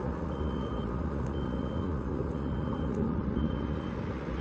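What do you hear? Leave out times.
Backup alarms on construction vehicles beeping in a steady, repeating pattern over a continuous rumble of engines and traffic.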